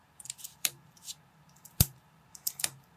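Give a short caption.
Plastic LEGO-compatible bricks being pressed and snapped together by hand.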